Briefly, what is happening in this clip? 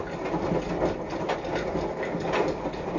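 A steady mechanical rumble runs underneath. A few light clicks and soft scrapes come from a metal spatula spreading frosting on a cake.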